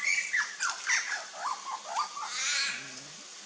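Birds calling: a harsh, crow-like caw at the start, then a run of squawks and warbling notes sliding up and down, with a brief low call about two and a half seconds in.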